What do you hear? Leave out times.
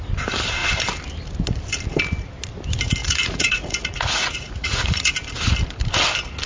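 Rice pouring from a plastic bag into a steel bowl with a rustling hiss.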